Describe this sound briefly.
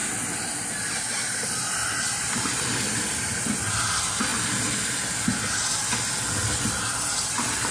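Bathroom sink tap running steadily while water is splashed onto a face by hand.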